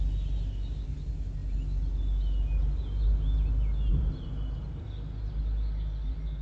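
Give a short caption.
Knife and metal cake server clinking and scraping against ceramic plates as a slice of cheesecake is cut and served.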